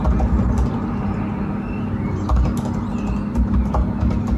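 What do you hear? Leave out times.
Typing on a Mac laptop keyboard: irregular runs of soft key clicks with short pauses between. Small birds chirp in the background, over a steady low hum.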